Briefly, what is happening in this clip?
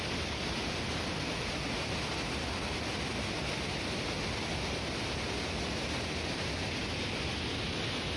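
Water released from Takizawa Dam gushing out of its outlet and crashing into the pool below: a loud, steady rush.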